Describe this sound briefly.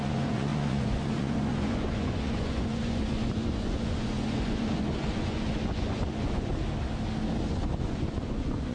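Motorboat engine running steadily at speed, a constant drone under wind buffeting the microphone and rushing water.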